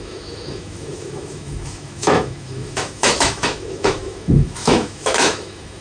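A series of soft taps and pats as a paint-covered rubber balloon is dabbed and set down on a canvas and a plate: about seven short knocks, unevenly spaced, over the middle of the stretch.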